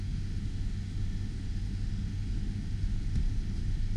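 Steady low rumble inside a slowly moving car: engine and road noise heard from the cabin.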